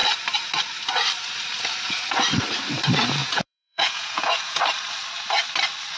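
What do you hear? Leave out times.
Chopped onions frying in a pan with a steady sizzle, a metal spatula clicking and scraping against the pan as they are stirred.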